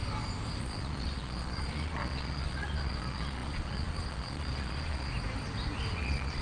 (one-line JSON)
{"title": "Meylan, France - Weddings photos in the park", "date": "2013-06-15 18:05:00", "description": "There were 3 Weddings in the same time in the same place for making photos.", "latitude": "45.21", "longitude": "5.78", "altitude": "240", "timezone": "Europe/Paris"}